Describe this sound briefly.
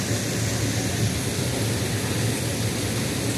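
Steady outdoor background hiss, even and unchanging, with no distinct events.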